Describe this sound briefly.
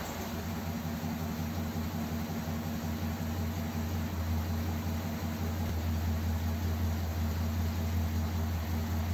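1957 Ford Thunderbird's Y-block V8 running steadily at idle while its carburettor is adjusted by hand.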